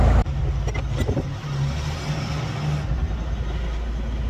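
An engine running steadily at low speed, with a few faint knocks about a second in. A louder low rumble cuts off abruptly about half a second in.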